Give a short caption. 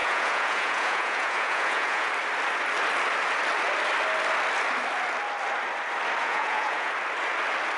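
Audience applauding: a loud, dense, steady clapping.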